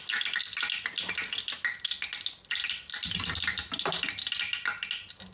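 Hot cooking oil sizzling and crackling after a batch of potato pieces has been deep-fried, a dense run of rapid crackles that cuts off suddenly near the end.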